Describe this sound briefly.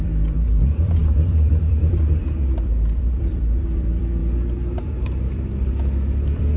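Tofaş Doğan SLX's four-cylinder engine heard from inside the cabin, pulling hard through the gears.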